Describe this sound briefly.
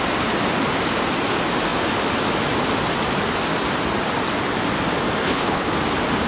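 The Katun River's fast current rushing over rocks: a steady, even rush of water.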